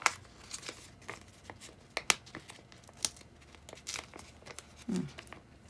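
Thin translucent sticker sheets crinkling and rustling as they are handled, with a scattering of short sharp crackles.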